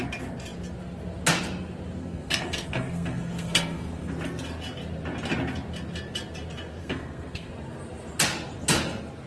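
Irregular metallic knocks, clicks and clanks of tools and metal parts being handled, with two louder, longer clattering bursts near the end.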